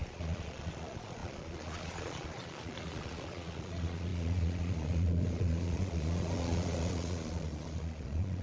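Cyclone-driven surf breaking and seawater rushing over a flooded shore, with wind buffeting the microphone. The rush swells loudest about five seconds in.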